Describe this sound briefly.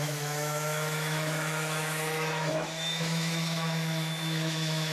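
Electric random orbital sander with 80-grit paper running continuously on a plywood panel, sanding down torn-up face veneer. A steady motor hum whose pitch wavers slightly as the sander is moved across the board.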